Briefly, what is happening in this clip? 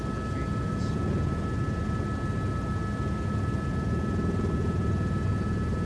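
News helicopter in flight, heard from inside the cabin: a loud, steady engine and rotor drone with two constant high whining tones above it.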